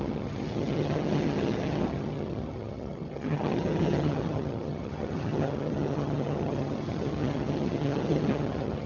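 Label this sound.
waves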